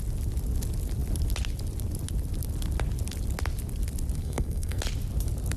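Wood fire of split logs burning under an iron griddle: irregular sharp crackles and pops, about a dozen, over a steady low rumble.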